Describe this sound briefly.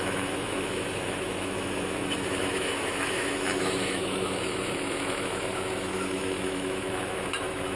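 Small helicopter's engine and rotor running close by as it flies a sock line for power-line stringing.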